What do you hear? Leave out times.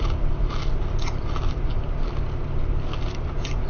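Chewing a kettle-cooked potato chip, with many sharp crunches and crackles in the mouth. A steady low rumble runs underneath, heard from inside a car.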